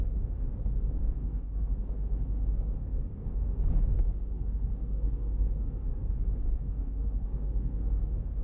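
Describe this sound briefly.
A car driving along a road: a steady low rumble of engine and tyre noise.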